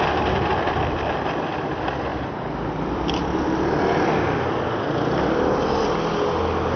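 Inline skate wheels rolling over pavement: a steady gritty rumble, with a sharp click about three seconds in.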